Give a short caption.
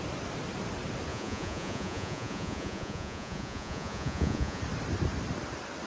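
Waterfall and mountain torrent rushing through a narrow rock gorge: a loud, steady rush of water.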